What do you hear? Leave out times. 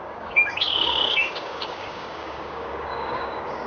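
Steady outdoor hiss of moving air or water.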